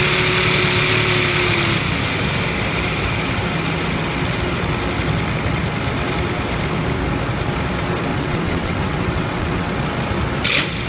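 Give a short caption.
Small model five-cylinder radial engine running steadily with a hissing, rattling noise.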